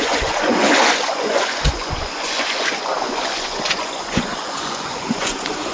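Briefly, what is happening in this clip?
Shallow creek water running steadily.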